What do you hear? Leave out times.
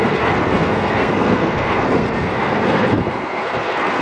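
Argo Bromo Anggrek express passenger train passing close by at about 120 km/h: a loud, dense rush of wheels on rail as the coaches go past.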